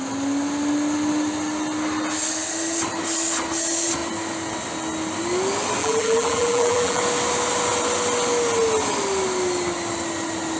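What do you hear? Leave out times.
Haeger Aquafilter Pro 1400 W water-filter canister vacuum cleaner running: the motor whine starts at once, climbs in pitch.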